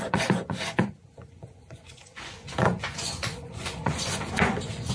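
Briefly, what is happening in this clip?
Kitchen knife working on a wooden cutting board: scattered cuts and scraping strokes as cured pork is sliced.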